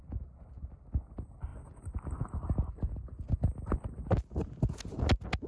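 Footsteps crunching through snow, a few steps a second, sharper and louder in the last two seconds, over wind buffeting the microphone.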